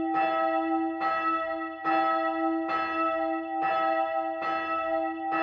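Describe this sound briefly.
A bronze church bell swinging in its tower.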